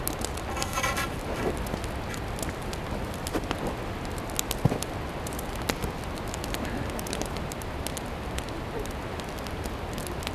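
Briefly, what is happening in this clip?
Wood fire crackling: irregular sharp pops and ticks over a steady hiss.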